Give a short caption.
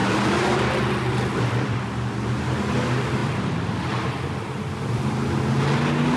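Monster truck engines revving in repeated bursts, the pitch climbing and dropping about half a dozen times as the trucks drive on the arena's dirt floor.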